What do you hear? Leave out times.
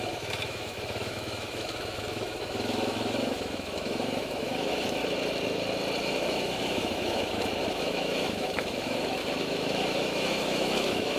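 KTM enduro dirt bike engine running while riding a rocky trail, heard from the rider's helmet camera, the revs rising and falling a little.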